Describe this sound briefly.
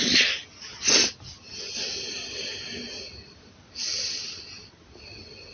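A man breathing heavily as he cries.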